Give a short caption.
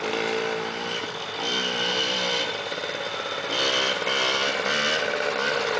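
Three-wheeled ATV's small engine revving up and down over and over as it is ridden, its pitch rising and falling with the throttle.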